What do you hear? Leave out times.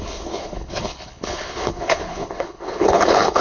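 Cardboard box being opened by hand: the cardboard tears, scrapes and slides.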